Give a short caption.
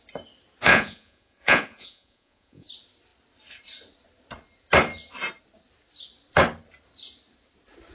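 A heavy cleaver-like knife chopping raw chicken on a thick wooden log block: single sharp chops with long pauses between.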